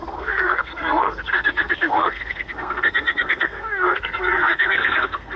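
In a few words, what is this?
frogs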